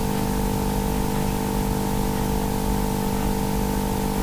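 A steady hum of several held tones over an even hiss, unchanging throughout, with no distinct stirring or bubbling sounds.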